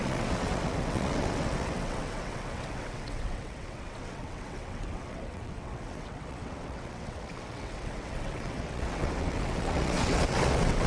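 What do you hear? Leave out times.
Ocean surf breaking and washing over a flat rock shelf, rising and falling with each wave.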